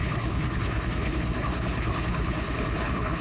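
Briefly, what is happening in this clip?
Diesel engine of a truck-mounted borewell drilling rig running steadily, a low throbbing drone.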